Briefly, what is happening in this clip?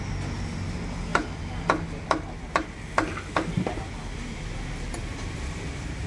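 Meat cleaver chopping poached chicken on a round wooden chopping block.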